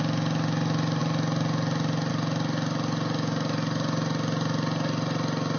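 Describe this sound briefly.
Modified garden pulling tractor's engine idling steadily.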